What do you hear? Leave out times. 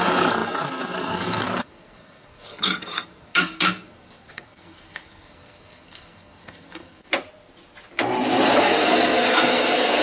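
Benchtop drill press running and drilling into a part: a steady motor hum with a high squeal from the bit through most of the run.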